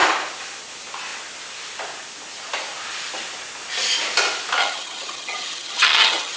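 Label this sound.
juicer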